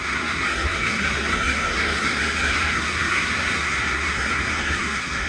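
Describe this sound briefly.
Honda sport motorcycle at speed, heard from onboard.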